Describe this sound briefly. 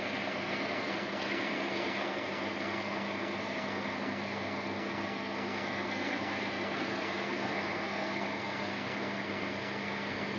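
Motor-driven pepper and tomato paste machine running steadily, crushing red peppers and straining the pulp, with a constant even hum under a busy churning noise.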